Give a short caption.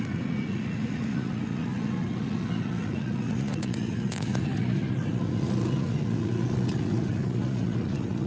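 Small electric motor of a mini twin-tub washing machine's spin dryer running with a steady low hum, the plastic basket spinning with its lid open.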